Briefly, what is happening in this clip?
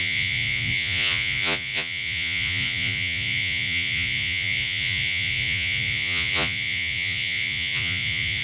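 A steady, high-pitched chorus of night insects. Scattered sharp clicks sound over it.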